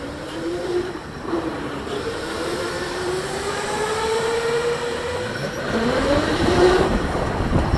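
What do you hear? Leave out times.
Electric go-kart motor whining as the kart drives, its pitch rising and falling with speed, over tyre and track noise.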